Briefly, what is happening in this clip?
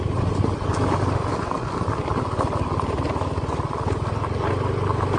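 Motorbike engine running at low speed while riding, with tyres rolling over gravel.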